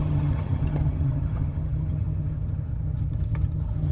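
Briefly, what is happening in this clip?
Autozam AZ-1's turbocharged 660cc three-cylinder engine under way, steady and slowly dropping in pitch.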